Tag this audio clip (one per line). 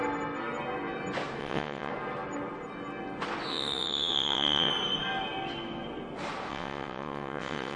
ambiance
ambience
ambient
atmo
atmos
atmosphere
background
background-sound
bells
church
field-recording
fireworks
midnight
new-years-eve
outdoor
outdoors
people
ringing
soundscape